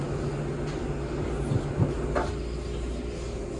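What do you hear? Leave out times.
A few sharp clicks and taps of plastic lotion bottles being handled at a table.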